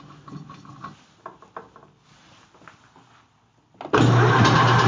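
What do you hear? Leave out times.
Light metal clinks as a counterweight is fitted to a lathe faceplate.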